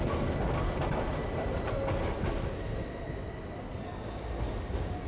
Sound effects > Vehicles
Tram screeching near Ekedal, Gothenburg, recorded with a Zoom H5.